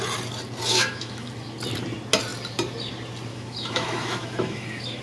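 Kitchen utensil handling: a few scattered clinks and knocks of a spoon against a pot and a plastic blender jar as cooked tomatoes are spooned in. A steady low hum runs underneath.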